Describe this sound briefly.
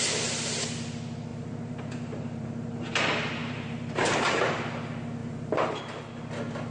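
MIG welder welding a hinge onto a steel truck bonnet panel: long steady stretches of arc, with a string of short tack zaps between them.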